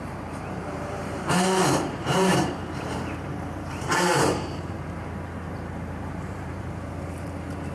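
Three short calls, each rising then falling in pitch, the third the loudest, over a steady low hum.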